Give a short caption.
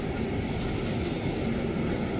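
Freight train passing close by.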